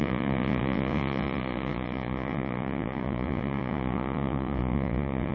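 Steady, even rushing noise with no beat or break, the kind made by moving air or water.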